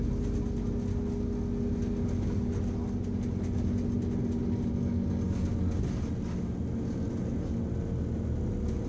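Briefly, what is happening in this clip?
Inside a Scania OmniCity single-deck bus under way: its diesel engine hums steadily, with the engine note drifting up and down a little as the bus drives. Faint rattles and clicks come from the cabin fittings.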